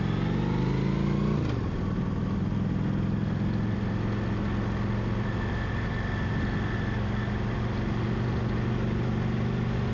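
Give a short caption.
Honda Shadow VT750 V-twin motorcycle engine running under way.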